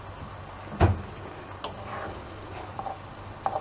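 Diced bell peppers frying in olive oil with onion and garlic: a steady sizzle, stirred with a wooden spoon that knocks sharply against the pan about a second in and clicks lightly a few more times.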